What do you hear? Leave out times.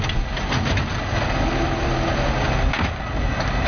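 Automated side-loader recycling truck running its diesel engine while the lifting arm raises a cart and tips it into the hopper, with repeated knocks and clattering from the cart and the falling recyclables.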